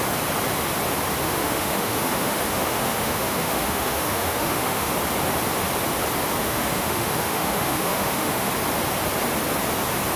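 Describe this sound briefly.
Steady rush of a shallow river running over rocks, an even hiss with no distinct splashes.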